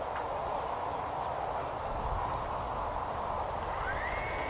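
Steady outdoor hiss; about three and a half seconds in, the motor of a model Piper J3 Cub spins up with a thin rising whine as its propeller starts turning for takeoff.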